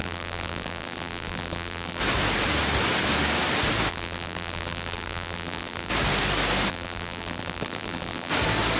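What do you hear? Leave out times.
Angle grinder with a diamond blade cutting through a granite slab.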